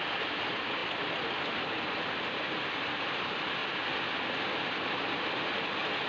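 Heavy downpour: a dense, steady hiss of pouring rain that holds at one level throughout.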